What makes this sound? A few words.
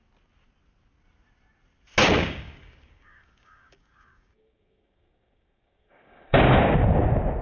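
firecracker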